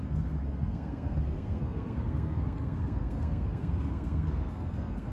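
Outdoor city street ambience dominated by a steady low rumble of road traffic.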